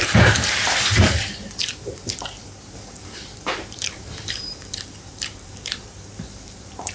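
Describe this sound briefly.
Close-up eating sounds of chicken and rice eaten by hand: chewing with wet mouth smacks and clicks.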